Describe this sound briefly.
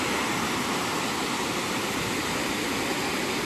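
River water rushing steadily over a low weir, a continuous even roar.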